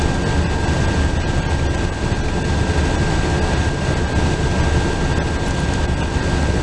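Cabin noise of a bus driving on the interstate: a steady low rumble of engine and tyres on the road, with a faint steady high whine.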